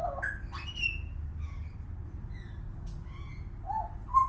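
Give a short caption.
Juvenile pied butcherbird singing.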